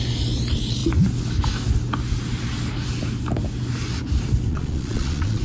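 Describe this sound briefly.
Steam iron sliding over a heat-transfer vinyl sheet on a hoodie: a quiet, steady rubbing with a few faint ticks.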